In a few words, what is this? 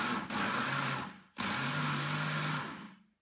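blender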